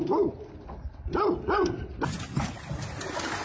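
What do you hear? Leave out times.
Pit bull barking in quick runs of short barks, three or four at a time.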